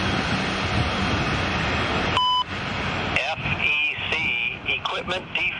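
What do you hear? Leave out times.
A train passing a grade crossing, with loud, dense running and wheel noise.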